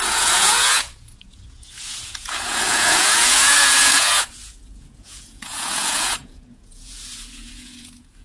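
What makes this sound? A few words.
chainsaw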